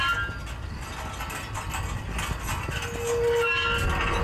Maribor, Melje - flagpoles and wind
another one, more subtle variations of the rattling and squeeking flagpoles, some construction sound from far away, and more wind.
(tech: SD702, AT BP4025)